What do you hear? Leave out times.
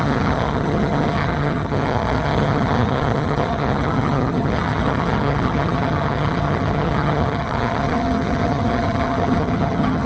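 Multirotor drone's electric motors and propellers whining steadily, heard through the onboard camera's microphone.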